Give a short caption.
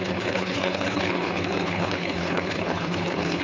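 Quadcopter's electric motors and propellers humming steadily, heard from a camera mounted on the craft. Several pitches shift up and down a little as the motor speeds change, over a thin high whine.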